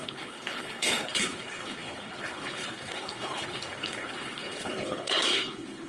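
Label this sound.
cooking pot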